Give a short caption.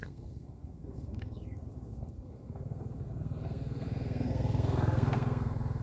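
A motor vehicle passing by.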